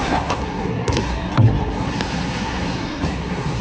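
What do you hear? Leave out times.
Canvas tote bag rustling and handling noise as books are taken out and set down on a wooden table.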